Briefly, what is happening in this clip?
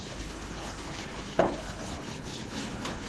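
Hand rubbing back and forth over a Vespa scooter's painted steel legshield, in short scuffing strokes, with a few sharp clicks.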